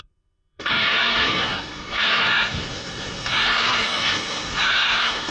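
A short sharp snap at the very start as the bow is loosed. From about half a second in, a person breathing in a steady rhythm, one breath about every second and a half.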